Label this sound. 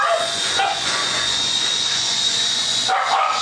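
drone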